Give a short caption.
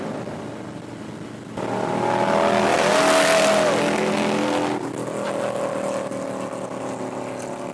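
Harley-Davidson touring motorcycle's V-twin engine running at cruising speed, a steady low drone with road and wind rush.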